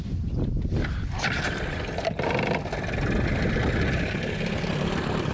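Boat motor running steadily under way, a low even drone, with wind buffeting the microphone.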